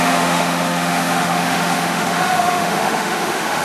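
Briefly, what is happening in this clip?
Robinson R22 helicopter lifting off and climbing away: a steady engine and rotor drone with a strong low hum.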